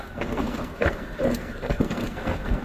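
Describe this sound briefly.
Hardtail mountain bike rattling and knocking over roots on a steep descent, with a rear brake squealing in short spells; the squeal comes from a contaminated brake.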